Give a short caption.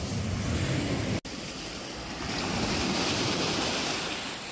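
Small waves breaking and washing up a sand-and-pebble shore.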